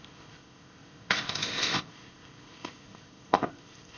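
Kitchen handling sounds: a mixing bowl is set down with a clatter and a short scrape about a second in, then a single sharp knock near the end as a utensil is picked up.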